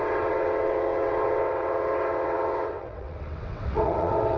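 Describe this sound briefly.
Amtrak Lake Shore Limited passenger train sounding its multi-chime horn in three blasts, the third falling in pitch as the locomotive passes.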